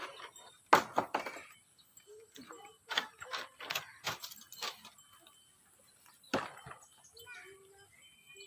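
Wooden ladder knocking and clattering as it is carried and set up, a series of sharp knocks with the loudest about a second in and another strong one about six and a half seconds in.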